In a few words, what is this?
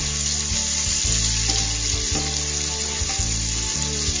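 frying onions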